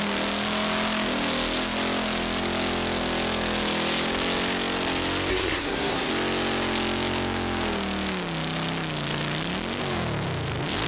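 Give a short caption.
Triumph Bonneville Bobber's parallel-twin engine running hard under a test ride, revs rising and falling steadily.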